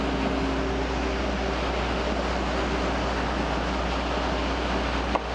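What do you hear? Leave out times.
Volumetric concrete mixer truck running steadily while it mixes and discharges wet concrete down its chute: a constant engine hum under the rushing noise of concrete sliding down the chute.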